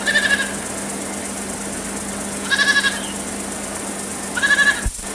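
An animal calling three times, each a short pulsing call about two seconds apart, over a steady low hum.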